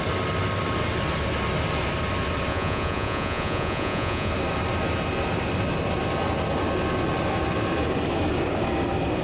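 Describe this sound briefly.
Crane truck's diesel engine running steadily with the telescopic crane's hydraulics working, with a steady whine over the engine rumble.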